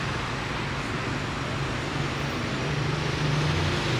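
City street traffic: a steady wash of passing cars, with a low engine hum that grows louder in the last second or so.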